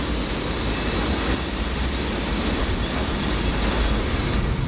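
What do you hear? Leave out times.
Container freight train wagons rolling past on the rails: a continuous loud rumble of wheels with clattering over the rail joints, and a thin, steady high squeal from the wheels.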